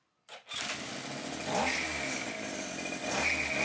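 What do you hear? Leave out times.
Small two-stroke engine driving a homemade angle grinder, revved up and down again and again as the throttle is worked.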